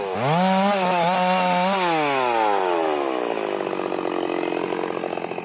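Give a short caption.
Two-stroke chainsaw revved to full throttle in quick blips and held there.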